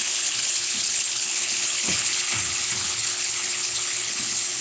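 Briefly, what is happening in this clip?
Raw marinated chicken pieces sizzling in hot oil in a wok with sautéed garlic, onion and tomato, as more pieces are added. The sizzle slowly dies down.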